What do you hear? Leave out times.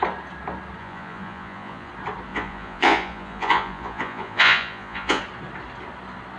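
Combi blind headrail being handled and fitted at the top of a window: a string of sharp clicks and knocks in irregular groups.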